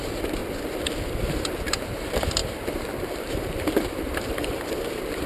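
Mountain bike rolling down a rocky dirt trail: a steady rumble of knobby tyres over dirt and stones, broken by irregular sharp clicks and rattles.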